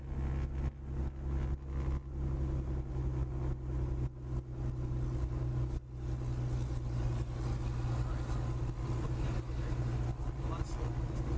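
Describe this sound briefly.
Single-engine Lancair Legacy's piston engine and propeller running steadily while taxiing, heard inside the cockpit.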